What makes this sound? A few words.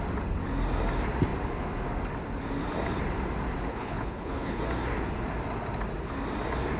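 rowing machine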